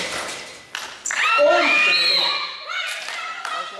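A basketball thuds against the rim at the start, and about a second in there is a sharp knock of the ball on the hard gym floor. Then players shout loudly for about two seconds.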